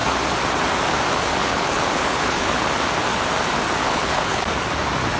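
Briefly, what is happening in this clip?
Heavy tropical rain pouring down, a steady dense hiss.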